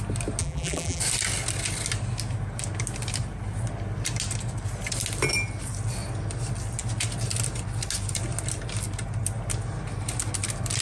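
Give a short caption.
Irregular crisp rustling and light clicks as spring roll pastry and the parchment paper under it are handled and folded by gloved hands, over a steady low hum.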